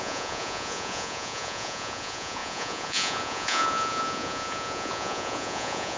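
Weighted therapy tuning forks struck twice in quick succession, about half a second apart, then one clear ringing tone that holds for about two seconds and fades out, over a faint steady hiss.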